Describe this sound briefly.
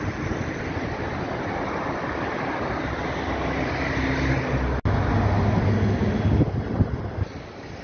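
Road traffic on a busy multi-lane avenue: a steady stream of cars passing with engine and tyre noise.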